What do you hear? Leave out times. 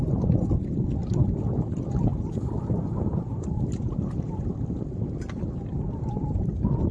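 Wind rumbling on the microphone, with small waves lapping against the rocky shore.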